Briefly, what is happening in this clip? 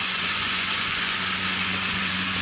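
Kubota ARN460 combine harvester's diesel engine and threshing machinery running steadily as it cuts and threshes lodged rice, a low engine hum under a wide hiss. The noise dips a little.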